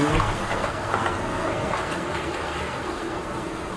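Model train with heavily loaded wagons running along the track out of sight, a steady running noise of wheels on rails that slowly fades as it moves away.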